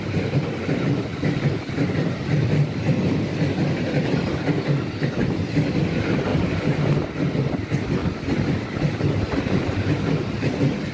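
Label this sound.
freight train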